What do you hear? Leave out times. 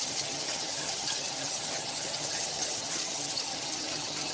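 Burger patties frying in hot oil in a cast-iron skillet, a steady sizzle.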